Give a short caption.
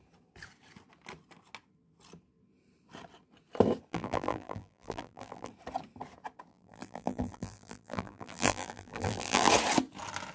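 Hands opening a small cardboard Lego box, with irregular tearing and scraping of the cardboard.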